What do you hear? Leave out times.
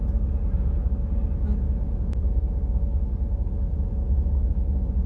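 Steady low rumble of an idling vehicle engine, heard from inside the cab, with a few faint ticks over it.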